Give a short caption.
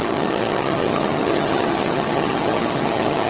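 Steady cabin noise inside a 2010 NABI 31-LFW transit bus, from its Cummins L Gas natural-gas engine and ZF automatic transmission.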